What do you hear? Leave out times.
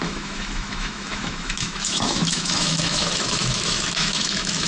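Engine coolant running out of a motocross engine's water-pump drain screw into a plastic bottle.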